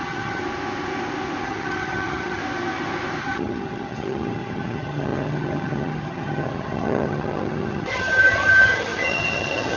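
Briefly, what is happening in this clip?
A tram running on curved track.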